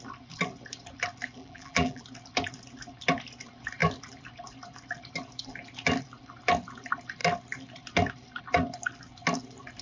This audio is of a large mixer being used in a bakery. This is the sound of butter and oil being mixed together.
Georgia, United States of America